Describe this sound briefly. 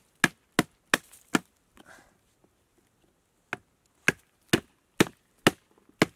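A wooden baton striking the spine of a small fixed-blade knife.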